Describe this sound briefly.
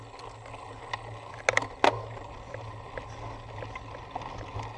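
Cyclocross bike being ridden over rough ground: steady wind and tyre noise with scattered sharp rattles and knocks from the bike jolting over bumps.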